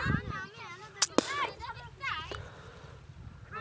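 High-pitched children's voices calling and shouting. Two sharp cracks come close together a little over a second in.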